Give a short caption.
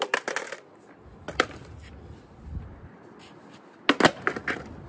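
Skateboard being ridden and flipped on a hard court surface: wheels rolling with a low rumble, broken by repeated sharp cracks and clatters as the tail pops and the board slaps and lands on the ground.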